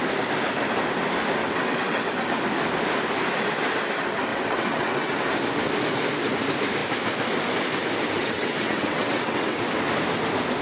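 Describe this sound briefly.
Freight train's cars rolling past at speed.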